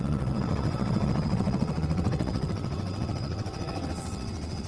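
Small helicopter's engine and rotor running steadily, with a rapid, even chop from the blades, heard from inside the cabin.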